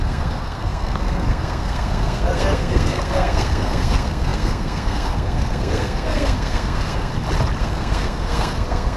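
Steady wind buffeting the microphone and water rushing along the hull of a T-10 sailboat moving under sail, with faint voices now and then.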